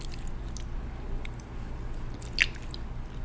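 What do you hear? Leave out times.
Orange slime squished and pulled in the hands, giving scattered wet squelches and sticky clicks over a steady low hum.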